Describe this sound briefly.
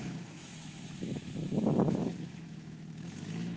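1993 Jeep Cherokee's 4.0L straight-six running with a few short revs.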